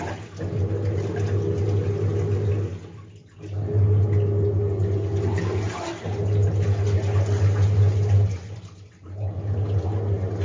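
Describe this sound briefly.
Top-loading washing machine agitating a soaked blanket in its wash cycle.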